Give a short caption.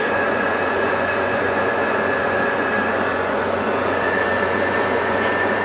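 Interior running noise of a New Taipei Circular Line metro train, heard from inside the car, with a steady high electric motor whine.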